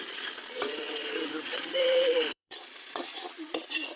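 Metal ladle stirring and clinking against a steel wok of frying food, with a steady sizzle underneath and sharp clicks of the ladle on the pan. For about two seconds in the middle, a held, voice-like tone sounds over it.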